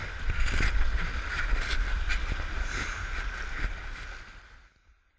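Rushing whitewater of a flooded river splashing around a kayak as it runs rapids, with low buffeting on the microphone and scattered sharp splashes. The sound fades and cuts to silence about four and a half seconds in.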